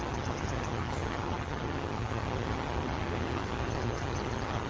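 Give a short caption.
Fast-flowing river water rushing steadily, with wind rumbling on the microphone. A few faint runs of high ticking come and go.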